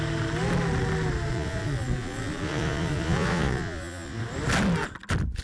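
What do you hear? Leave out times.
Motors and propellers of a 210-size FPV racing quadcopter, heard through its onboard camera's microphone, whining steadily with the pitch rising and falling as the throttle changes.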